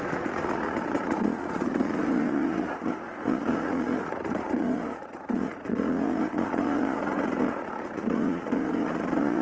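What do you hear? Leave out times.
Dirt bike engine revving up and down continuously as it is ridden along a forest single-track trail, the pitch rising and falling with the throttle.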